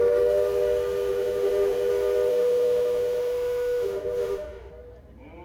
Sound effects > Vehicles
Long Steamboat Whistle
Steamboat whistle, recorded on deck of the boat. Recorded from an iPhone 14 pro.
steam-boat, whistle, steamboat, boat, whistling